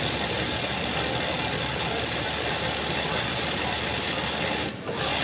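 Industrial sewing machine running fast as a cap is hand-guided under the needle for embroidery: a dense, steady mechanical rattle that stops briefly about four and a half seconds in and starts again.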